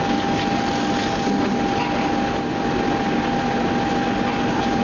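Steady machine drone with a constant high whine held at one pitch throughout.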